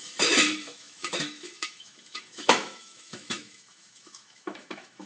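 Popcorn kernels in hot oil in a covered stainless saucepan, sizzling, with irregular clicks and metal clatters as the pan and its lid are shaken over the flame. The loudest clatters come about half a second and two and a half seconds in.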